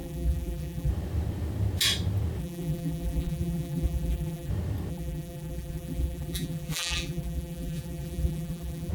cast iron stove cooling down - cooling down
The sound of the fantastic Morso Stove cooling down
Region Nordjylland, Danmark, 29 February 2020